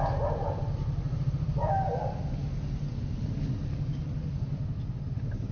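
A steady low engine hum with a fine, rapid pulse, with two brief faint noises about half a second and two seconds in.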